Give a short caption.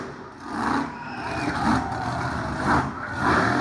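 Monster truck engine revving hard, its pitch and loudness rising and falling in repeated throttle bursts.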